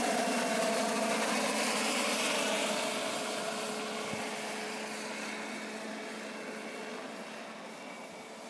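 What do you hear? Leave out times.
Turbine-powered RC scale helicopter (JetCat SPT5 turbine mechanics) in flight: the turbine's high steady whine with the main rotor.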